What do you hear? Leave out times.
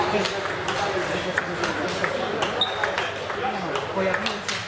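Table tennis balls clicking on tables and bats in rallies at several tables, the ticks coming irregularly and overlapping, over a hubbub of voices in a large hall.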